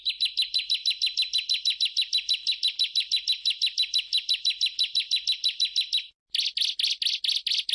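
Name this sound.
songbird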